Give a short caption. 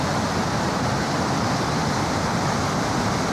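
Waterfall rushing steadily, an even noise with no breaks or changes.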